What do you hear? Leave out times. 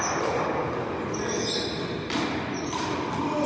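A one-wall paddleball rally: several sharp hits as the rubber ball is struck by wooden paddles and bounces off the wall.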